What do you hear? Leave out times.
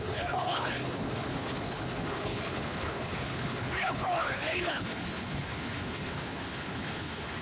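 Florida East Coast Railway freight train rolling past at close range: a steady rumble and rattle of freight cars on the rails.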